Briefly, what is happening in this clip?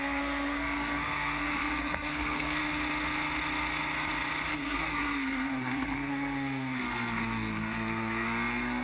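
Formula BMW single-seater's four-cylinder engine heard from the cockpit at high revs, lapping a circuit flat out.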